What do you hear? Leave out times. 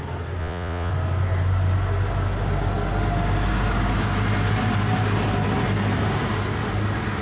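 Flame of a twin-hose gas brazing torch burning while fridge copper pipe joints are brazed.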